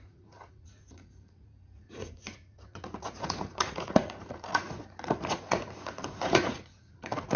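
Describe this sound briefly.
Cardboard advent calendar box being torn open and handled: scattered rustles, scrapes and clicks.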